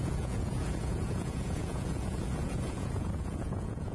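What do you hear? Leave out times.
A motor vehicle travelling on the road, its engine running steadily, with wind rushing over the microphone.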